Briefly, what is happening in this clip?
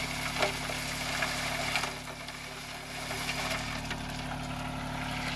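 Tractor engine running, driving the hydraulic concrete mixer, as rocks and dirt clatter around inside the turning steel drum.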